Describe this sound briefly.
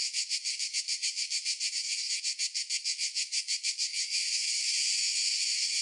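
Cicadas buzzing as one continuous high, rapidly pulsing chorus that holds steady and swells slightly now and then.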